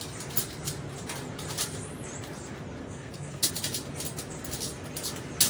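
Small metal clicks and scratches as a part is fitted at the top corner of a stainless steel kitchen rack, with two sharper ticks, one a little past the middle and one near the end.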